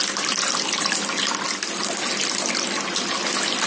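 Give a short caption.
Water trickling and splashing steadily down a small cement tabletop waterfall fountain into its stone-filled basin, circulated by a 9 W aquarium pump, with a faint steady hum underneath.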